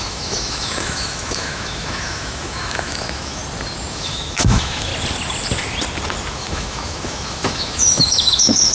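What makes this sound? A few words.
wooden poles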